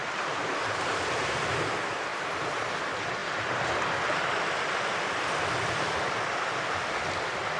waves of Nida, the sea beyond the hill
waves of Nida water and sea sounds
3 November 2011, ~16:00